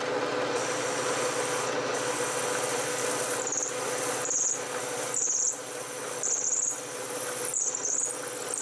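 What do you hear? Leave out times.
Milling machine running with a 1/2-inch end mill cutting into a metal part to bore out a hole.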